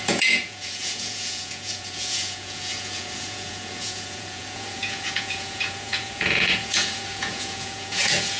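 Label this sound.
drill press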